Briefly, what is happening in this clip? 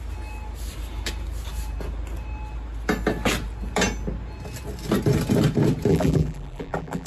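A steel crowbar levering and scraping at the smashed door and lining of a Phoenix SS1180 steel safe, with irregular bursts of metallic clanks, knocks and rattles.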